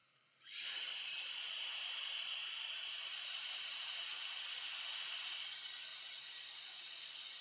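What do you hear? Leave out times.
A jet of air blown onto a freshly hot-air-soldered USB-C charging port to cool the solder joints.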